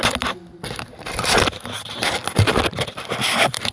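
Handling noise from a handheld phone: fingers and sleeve rubbing and scraping over the microphone in an irregular, scratchy run that cuts off suddenly at the end.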